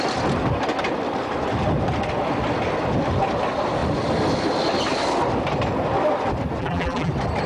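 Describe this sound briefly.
Narrow-gauge steam train's carriages running at speed, heard from an open carriage window.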